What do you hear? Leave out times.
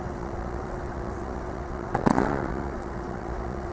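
Repeated thuds of a person taking rolls and breakfalls on a wrestling mat as they are thrown, about six in all, each ringing briefly in a large hall. Under them a steady background hum with a constant tone.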